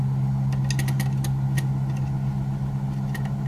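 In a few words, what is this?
machine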